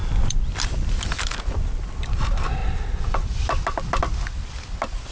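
Spoon clinking and scraping in a small metal camp pot as soup is served: scattered light clicks and taps, with a quick run of them a little past the middle.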